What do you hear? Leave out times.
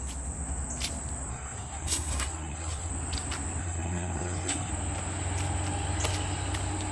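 Steady high-pitched drone of insects in the woods, with the regular taps of footsteps on a paved path.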